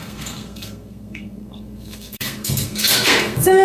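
Umbrella cockatoo picking at a stainless-steel foraging cage stuffed with paper: faint scratchy rustles and small clicks. About halfway through, the sound cuts to louder handling noise, and a woman starts speaking near the end.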